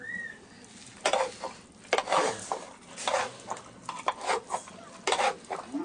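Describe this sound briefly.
A long metal ladle scraping and clinking around the inside of a metal cooking pot as food is stirred, in repeated short strokes.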